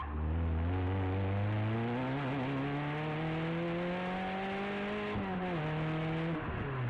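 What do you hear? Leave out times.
Renault Clio 1.8-litre 16-valve four-cylinder engine at racing revs from on board, climbing in pitch through the gears on each straight and dropping sharply at each shift and braking point.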